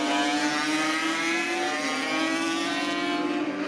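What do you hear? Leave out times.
Racing motorcycle engines running on the circuit, several engine notes overlapping and rising and falling in pitch as bikes accelerate and shift.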